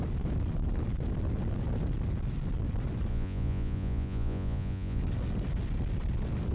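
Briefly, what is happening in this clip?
Strong nor'easter wind, gusting to around 30 knots, buffeting the microphone in a loud, steady rumble, with surf breaking on the beach beneath it.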